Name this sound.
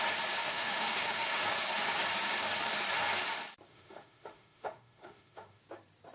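wood lathe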